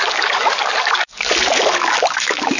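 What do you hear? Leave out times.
Many birds calling over one another in a dense, continuous chatter.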